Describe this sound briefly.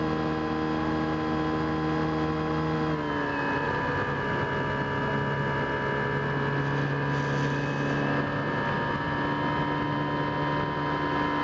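Electric RC plane in flight, heard from its cockpit: the HeadsUpRC 4248-800 brushless motor and 13x6.5 APC propeller give a steady whine.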